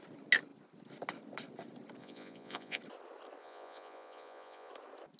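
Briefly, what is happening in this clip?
Scattered light clicks and clinks of metal parts being handled as plates are fitted into their cylinders.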